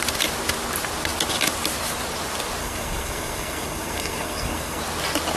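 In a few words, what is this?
goldfinch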